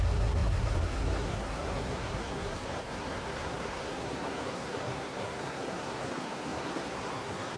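Steady rushing of a waterfall plunging into a pool, an even, unbroken wash of falling water. A low rumble fades out about half a second in.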